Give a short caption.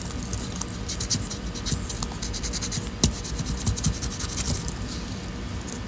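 Cotton swab wet with WD-40 scrubbing inside a Mitutoyo No. 1507 dial indicator's movement: a faint, irregular scratching and rubbing with many small clicks, as the swab cleans out the sticky old grease.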